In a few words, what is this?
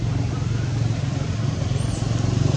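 engine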